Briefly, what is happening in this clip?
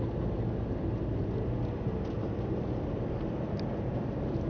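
Steady engine and road noise heard from inside the cab of a moving Fiat-based motorhome, a low even rumble with no change in pace.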